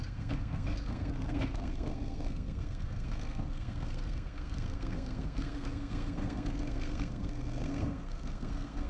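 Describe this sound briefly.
Steady low rumble of wind on an action-camera microphone mixed with road traffic, with scattered clicks.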